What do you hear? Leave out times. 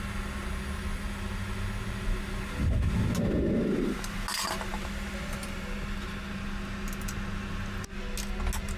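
Water boiling in a steamer pot, with sharp metal clinks and knocks from the pot, steaming rack and a wire plate lifter as a plate of steamed fish is lifted out.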